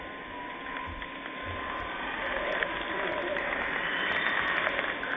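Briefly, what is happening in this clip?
Steady, dull machinery noise with whines that slide up and down, from the hydraulic motion gimbal (four roll cylinders and two pitch cylinders) rocking a full-size ship set on a soundstage.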